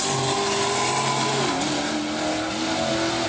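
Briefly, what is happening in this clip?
Engines of a pickup truck and a car at the starting line, held at a steady pitch.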